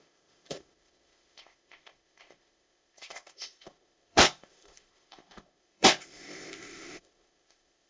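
Pneumatic trim nailer firing twice, about a second and a half apart, as it drives nails into trim on a painted panel. Light clicks and knocks come before the shots, and the second shot is followed by about a second of steady rushing noise.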